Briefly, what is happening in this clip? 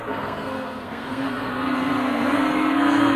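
Two motorcycles racing off from a standing start, their engines revving hard, with the pitch climbing and dropping again and again through the gears. Several louder, rushing surges come in along the way.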